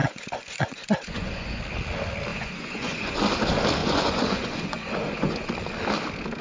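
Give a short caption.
Mountain bike rolling down a dirt forest trail: tyre noise on dirt and roots, with frequent clattering knocks from the bike and camera mount over bumps, and the rider breathing hard.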